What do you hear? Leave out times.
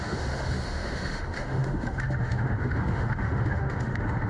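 Scuba regulator breathing heard underwater.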